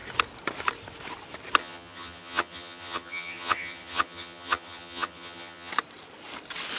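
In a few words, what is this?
grass shears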